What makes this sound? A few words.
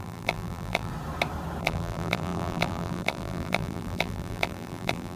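solar toy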